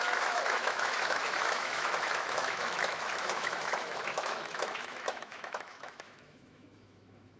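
Audience applauding a player's introduction: steady clapping that thins to a few last claps and dies away about six or six and a half seconds in.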